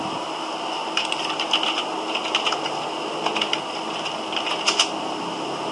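Computer keyboard typing: irregular clusters of quick key clicks for several seconds, stopping about a second before the end, over a steady background hum.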